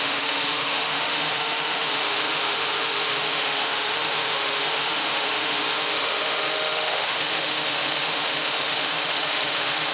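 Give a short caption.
Electric motors and propellers of a MikroKopter Koax-Quadro X8 octocopter, heard from its onboard camera, giving a steady multi-tone hum while it hovers. The pitch shifts slightly now and then as the motors adjust their speed.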